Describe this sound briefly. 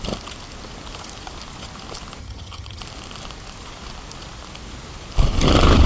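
House sparrows at a ground feeder: scattered small clicks and brief rustles of birds pecking and shuffling at the seed.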